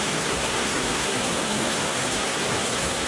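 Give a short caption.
Small waterfall pouring over rocks into a pool close by: a steady rush of falling, splashing water.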